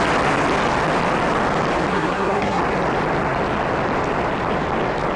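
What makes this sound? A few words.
audience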